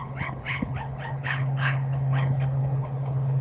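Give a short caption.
Sixteen-day-old pit bull puppies squealing while wrestling.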